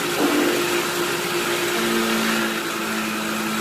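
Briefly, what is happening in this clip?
Vertical cylinder-boring machine running, its boring bar cutting the bore of a motorcycle cylinder block. A steady motor hum with a lower tone that comes and goes, and a few sharp clicks.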